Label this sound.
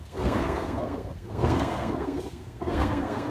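fire poi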